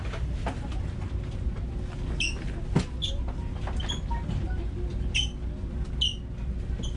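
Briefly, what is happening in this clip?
Inside a KTX high-speed train carriage: a steady low hum of the train's cabin, with scattered clicks and knocks of footsteps and luggage as passengers board and move down the aisle.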